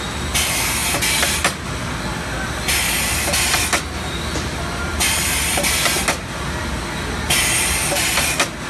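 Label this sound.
deboning machine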